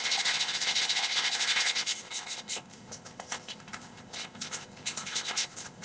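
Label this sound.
ratchet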